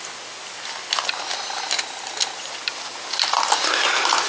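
Small clicks and taps of a disassembled MP3 player's plastic case and circuit board being handled, with a quick run of sharper clicks about three and a half seconds in.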